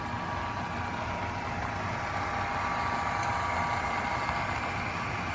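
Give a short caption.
HO scale model Santa Fe diesel locomotive and freight cars running past on the track, with a steady whine.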